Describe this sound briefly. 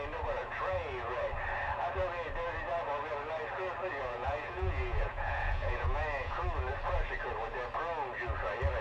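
Garbled CB radio voices, several stations talking over one another, under a continuous hiss of static and a low pulsing rumble.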